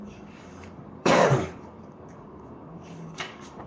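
A man's single short cough about a second in, followed near the end by a couple of light taps and rustles of paper being handled.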